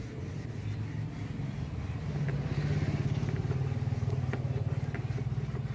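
A motor vehicle engine running steadily with a low hum that gets louder about two seconds in, with a few faint clicks.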